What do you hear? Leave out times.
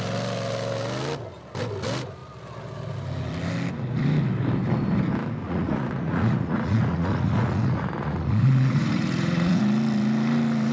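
Mega truck's engine revving hard through a mud pit, its pitch rising and falling with the throttle.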